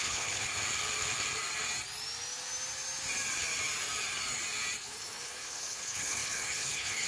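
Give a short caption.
Angle grinder with a cut-off disc cutting through a steel motorcycle frame tube: a steady grinding hiss.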